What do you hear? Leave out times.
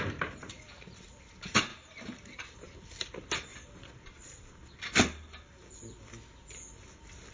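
Hand digging with a spade in garden soil.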